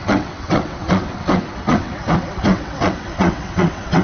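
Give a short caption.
Great Western-type steam locomotive starting a train from a stand, its cylinder drain cocks open.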